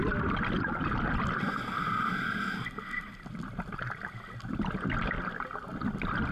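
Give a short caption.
Scuba regulator breathing heard underwater.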